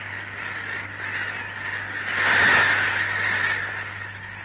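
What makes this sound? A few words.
gull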